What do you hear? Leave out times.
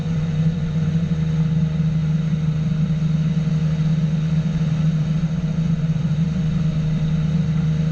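Engine and pusher propeller of a flying boat (a trike-style hang-glider wing over an inflatable hull) running steadily in level flight: a loud, unchanging drone.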